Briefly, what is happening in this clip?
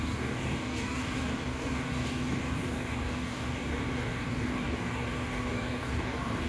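Diesel engine of a Mitsubishi Fuso Aero King double-decker coach idling steadily while the coach stands stationary, with a constant low hum.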